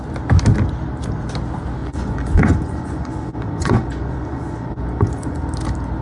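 Metal kitchen tongs clicking and tapping against a container as food is picked up and set down: a handful of light, scattered taps, the loudest about three and a half seconds in.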